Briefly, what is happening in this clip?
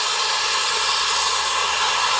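GWR King class 4-6-0 No. 6023 King Edward II standing with its safety valves blowing off: a loud, steady hiss of escaping steam with a whistling tone in it. This is the sign that the boiler is at full working pressure.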